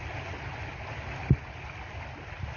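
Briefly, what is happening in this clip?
Muddy water rushing down a rock-cut irrigation canal just after release, a steady faint rush as the flow picks up speed.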